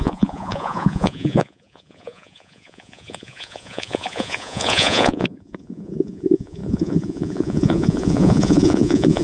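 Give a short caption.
Muffled underwater sound picked up by a camera in its housing: a low rumbling wash of water with scattered clicks and knocks.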